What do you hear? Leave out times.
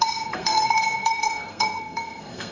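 Sheep bells clanking irregularly as the flock shifts in its pen.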